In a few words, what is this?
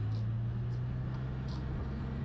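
motorcycle engine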